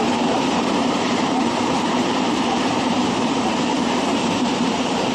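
Freight train of tank wagons rolling steadily past over a girder bridge: a continuous rumble of wheels on rail.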